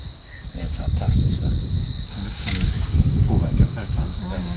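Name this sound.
insect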